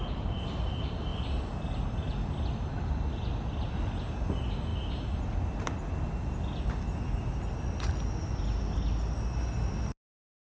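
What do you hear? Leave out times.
Outdoor woodland ambience: a bird calling in short, high, repeated notes over a faint steady insect drone and a low rumble.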